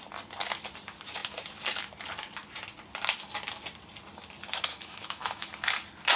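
Crinkly plastic packaging being handled and opened, giving irregular crackles and rustles that run on without a break.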